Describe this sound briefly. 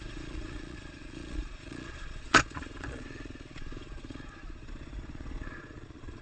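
Beta 450 RR single-cylinder four-stroke dirt bike engine running under way on a rough trail, with thumps and clatter from the bike over rocks and roots.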